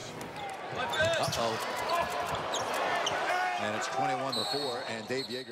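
Live sound of an NBA basketball game: a basketball bouncing on the hardwood court over arena crowd noise, with a broadcast commentator's voice coming up about three and a half seconds in.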